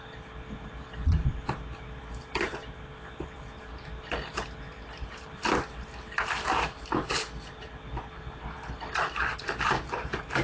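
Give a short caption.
Baseball cards being handled and sorted by hand: irregular clicks and snaps of cards being flicked and shuffled.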